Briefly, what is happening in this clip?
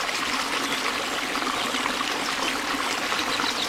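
Steady trickling, running-water noise.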